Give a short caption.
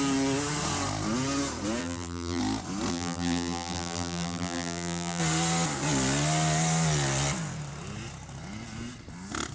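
Dirt bike engines revving hard and easing off again and again as the bikes ride the track, the pitch climbing and falling with each burst of throttle.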